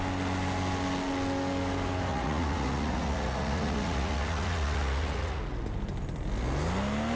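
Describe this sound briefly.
Flat Top 200R paramotor engine and propeller running in flight, with wind rushing past.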